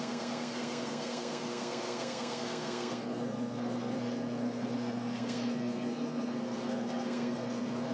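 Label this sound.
meat grinder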